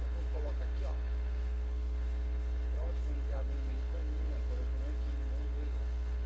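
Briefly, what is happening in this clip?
Loud, steady electrical mains hum from a faulty microphone.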